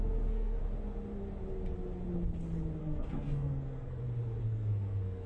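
Ikarus 280.94T trolleybus's electric traction drive whining down in pitch in steps as the vehicle slows, over a steady low rumble. Two short hisses come about halfway through.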